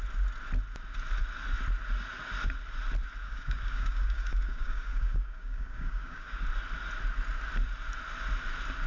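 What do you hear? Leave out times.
Downhill mountain bike (Giant Glory) riding fast down a dirt trail, heard from a helmet-mounted GoPro Hero 3 Black: heavy wind buffeting on the microphone and tyres on dirt and gravel, with frequent knocks and rattles from the bike over bumps.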